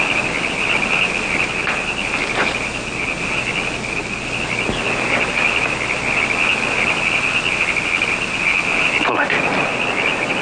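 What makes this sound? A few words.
footsteps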